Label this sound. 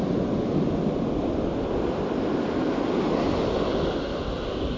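ocean surf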